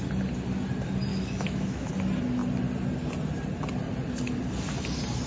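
Steady low rumble and hum of a supermarket's background noise, with a few faint clicks.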